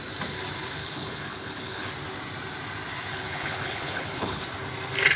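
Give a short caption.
Bamix immersion blender running steadily at high speed, its blade emulsifying oil, whole egg and mustard into mayonnaise.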